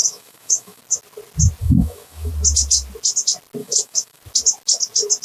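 American bushtit flock giving many short, very high-pitched contact call notes, scattered and busiest in the second half. A low thump about one and a half seconds in, followed by a brief low hum.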